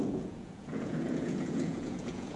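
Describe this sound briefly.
Metal ramp door of an enclosed cargo trailer being heaved up and shut: a rough rattling and rumbling.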